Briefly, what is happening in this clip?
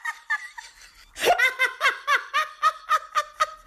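High-pitched laughter after a brief silence: a first burst.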